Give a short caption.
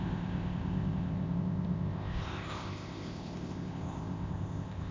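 Motorcycle engine running steadily while riding at road speed, over a constant rushing of wind and road noise.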